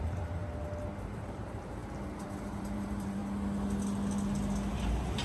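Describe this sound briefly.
Street traffic.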